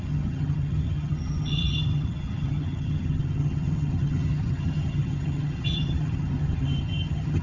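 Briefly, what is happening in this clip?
Dense road traffic: a steady low rumble of engines, with short vehicle horn toots again and again, a couple of times several in quick succession.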